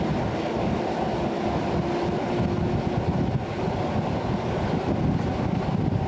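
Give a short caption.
Steady running noise of an EN57 electric multiple unit in motion, heard from inside the carriage: wheels on the rails and the car body rumbling.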